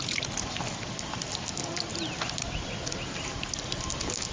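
A wet nylon cast net being gathered up by hand: quiet rustling with a few sharp clicks.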